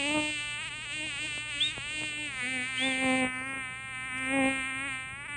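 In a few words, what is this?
insect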